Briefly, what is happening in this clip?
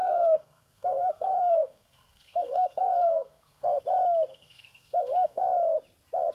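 Spotted dove cooing over and over: low coos in phrases of two or three notes.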